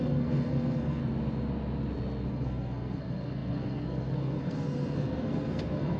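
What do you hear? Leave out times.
Vehicle engine running steadily while driving over desert sand, heard from inside the cabin, with a noisy rumble under a steady hum.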